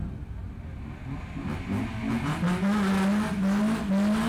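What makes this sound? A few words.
car engine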